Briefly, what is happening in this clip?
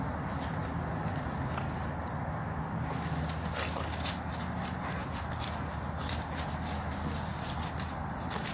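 Two dogs play-fighting on grass.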